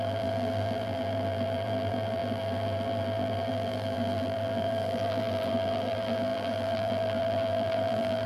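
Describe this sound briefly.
Metal lathe running, turning a steel shaft on power carriage feed: a steady machine whine over a low gear hum.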